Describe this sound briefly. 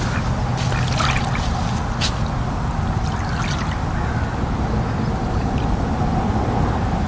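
Outdoor lakeside ambience: a steady low rumble with a few short duck calls scattered through it.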